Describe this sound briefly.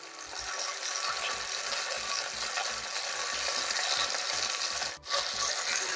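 Chuck roast searing in hot olive oil in an Instant Pot Mini's stainless steel inner pot, sizzling steadily.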